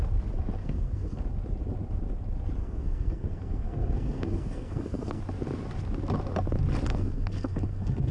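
Wind rumbling steadily on the camera microphone while a snowboard slides over packed snow. In the second half there is a run of short scrapes and clatters from the board on the snow.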